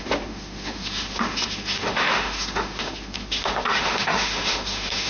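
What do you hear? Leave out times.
Loose sheets of paper being leafed through and shuffled on a wooden lectern.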